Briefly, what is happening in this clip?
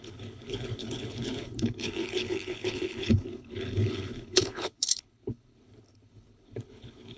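Drill press running, a small twist bit boring into boxwood, in several stretches broken by short stops.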